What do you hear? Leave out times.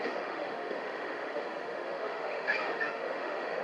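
Covered hopper grain cars of a freight train rolling slowly past: a steady wheel-on-rail rumble.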